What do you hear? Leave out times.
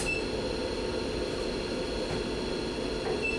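Hot air rework station blowing onto a phone logic board.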